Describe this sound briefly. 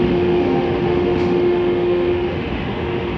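Taiwan Railway EMU300 electric multiple unit departing, its passing cars making an even running hum over wheel-on-rail noise.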